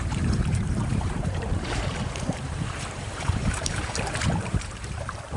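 Wind buffeting the microphone over water rushing and splashing along a wooden ketch's hull as it moves through choppy water.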